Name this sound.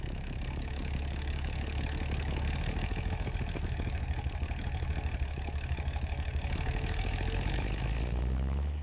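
tractor engine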